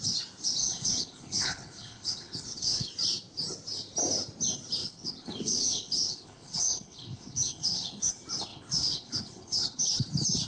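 Small birds chirping over and over, short high chirps several times a second, with faint low thuds of hooves in the arena dirt underneath.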